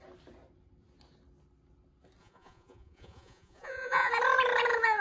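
A baby's long, high-pitched vocal "aah" starts about three and a half seconds in, is held for about a second and a half and falls in pitch as it ends. Before it there are only faint rustles.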